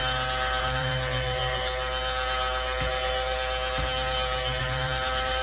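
Stick blender running at a steady, even pitch in a metal bowl, mixing melted oils into goat's milk and water to smooth the lotion emulsion.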